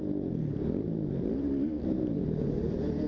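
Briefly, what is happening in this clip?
Several motocross bikes racing, their engines revving up and falling back again and again as they accelerate and shift, with many overlapping rising and falling engine notes.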